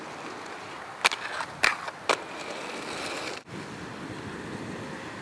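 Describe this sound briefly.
Skateboard wheels rolling over rough asphalt, with sharp cracks from the board popping and landing about a dozen times. The sound breaks off and changes abruptly several times where separate takes are cut together.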